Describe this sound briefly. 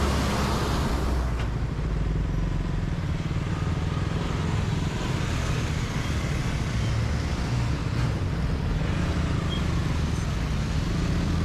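Motorcycle engine running while riding along streets, its pitch rising and falling with the throttle.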